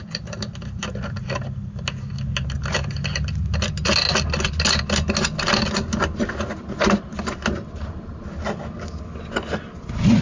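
Small metal clicks and scrapes as a nut and washer are spun by hand onto a stainless bolt through a wooden rail, over a steady low hum. A few loud knocks come near the end.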